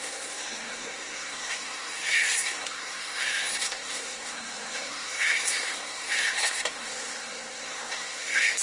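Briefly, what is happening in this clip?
A mill spindle drives a step-ground drill bit through the wall of a steel pipe.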